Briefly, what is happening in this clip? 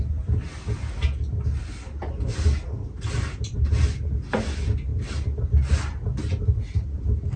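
Chopped fresh greens being scraped by hand off a wooden cutting board into a metal bowl: a quick series of scraping and brushing strokes, over a steady low hum.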